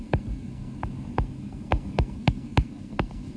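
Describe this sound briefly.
A stylus tapping on a drawing tablet as short pen strokes are drawn.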